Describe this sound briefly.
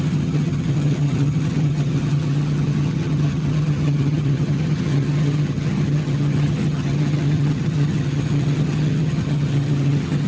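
Steady drone of an ATR 42-600's turboprop engines and propellers in flight, heard from inside the passenger cabin: a constant low hum made of several steady tones.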